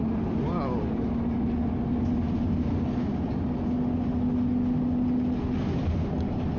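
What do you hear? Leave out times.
Inside a moving bus: a steady low rumble of the engine and running gear.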